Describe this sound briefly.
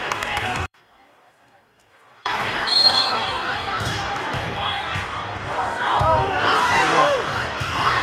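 Indoor volleyball rally sounds in a large gym: the ball being struck and bouncing on the hard court, with players and spectators calling out and cheering.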